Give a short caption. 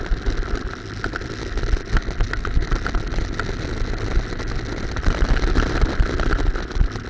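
Go-kart engine running hard under the driver, its level rising on the straights and dropping at the corners several times, with a constant clicking rattle from the kart's vibration.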